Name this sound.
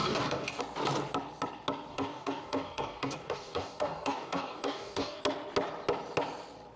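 chisel and mallet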